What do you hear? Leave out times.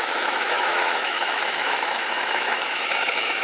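Cordless electric chainsaw cutting a small log, with a high whine over the chain noise.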